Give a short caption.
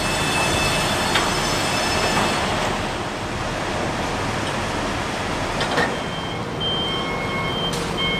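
Heavy container truck's diesel engine running amid yard noise.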